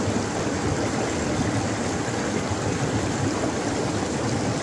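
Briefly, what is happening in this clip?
River water flowing steadily.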